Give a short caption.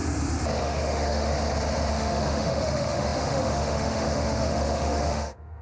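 Piston-engined propeller warbird heard from inside its cockpit, a loud steady engine and slipstream noise.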